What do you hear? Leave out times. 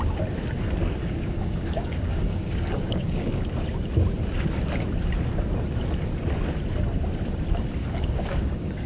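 Wind buffeting the microphone aboard a Merit 25 sailboat under sail, a steady low rumble with water washing along the hull.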